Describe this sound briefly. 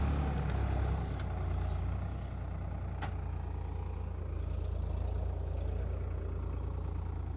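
Sonalika tractor's diesel engine running steadily while it pulls a disc plough through dry soil.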